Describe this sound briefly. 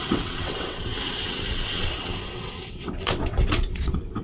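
Snap-off utility knife blade drawn steadily through a sheet of adhesive vinyl, a faint continuous hiss.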